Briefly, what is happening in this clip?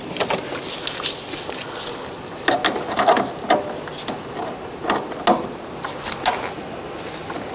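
Hose clamp pliers working the hose clamps on a rubber engine air-intake tube: irregular small clicks, metal taps and brief scrapes, with rubbing of hands on the hose.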